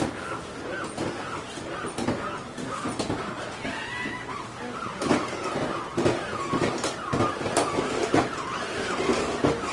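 Scattered light taps and clicks, irregular and a few to a second, with faint voices in the background.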